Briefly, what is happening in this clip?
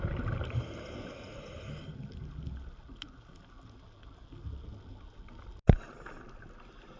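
Underwater reef ambience picked up through a dive camera's housing.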